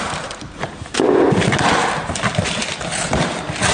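Cardboard box flaps being pulled open and handled: rustling and scraping of cardboard with a few sharp knocks, the loudest about a second in.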